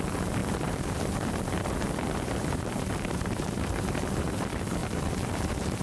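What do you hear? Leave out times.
Drone's electric motors and propellers running steadily as it hovers, heard from the onboard camera with heavy wind rush on the microphone.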